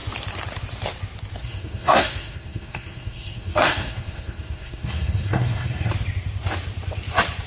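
Steady high-pitched chorus of insects, with two sharp knocks a couple of seconds apart and a fainter click later.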